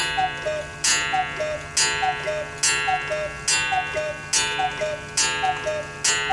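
Hones 8-day Black Forest cuckoo clock calling the hour: the cuckoo's falling two-note bellows whistle repeats about once a second, each call paired with a ringing strike on the clock's gong. The sequence cuts off suddenly near the end.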